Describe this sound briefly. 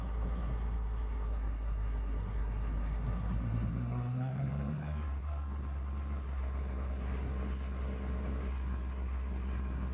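Triumph Rocket 3 R's 2,458 cc three-cylinder engine heard from the rider's seat while underway.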